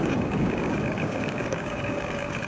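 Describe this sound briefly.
Wind buffeting the microphone of a kite-lifted camera rig, surging and easing in gusts over a faint steady high whine.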